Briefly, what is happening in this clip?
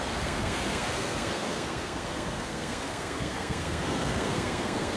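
Ocean surf breaking and washing up a sandy beach: a steady rushing that swells and eases slowly, with some wind on the microphone.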